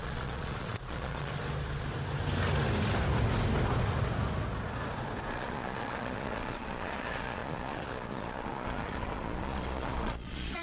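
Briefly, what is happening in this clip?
Class 37 diesel locomotive with its English Electric V12 engine accelerating hard, its turbocharger whistle rising and falling over the throb of the engine.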